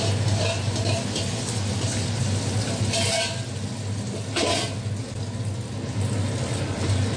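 Egg mixture sizzling as it fries in hot oil in a frying pan, while a spoon scrapes it out of a stainless-steel bowl. Two sharp metal knocks come about three and four and a half seconds in, over a steady low hum.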